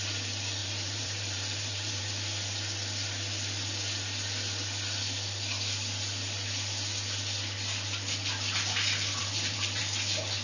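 Bath tap running, water pouring steadily into an empty bathtub, growing more splashy and uneven over the last few seconds.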